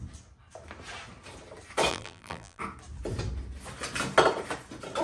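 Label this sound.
dishes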